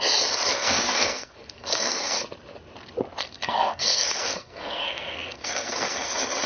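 A person slurping instant ramyeon noodles off chopsticks: about five loud slurps, each half a second to a second long, separated by short pauses.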